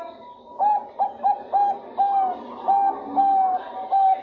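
Female Bangkok zebra dove (perkutut) calling to a male: a quick, slightly uneven run of about nine short coos, the last drawn out and falling slightly in pitch.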